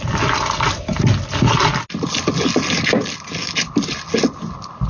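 Disposable-gloved hands squeezing and kneading a wet ground pork mixture with soaked bread and egg: irregular squelching and crinkling of the gloves. A faint steady hum comes in about two seconds in.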